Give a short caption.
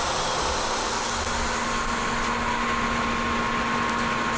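Fire hose nozzle flowing a high stream of water, a steady hiss of spray.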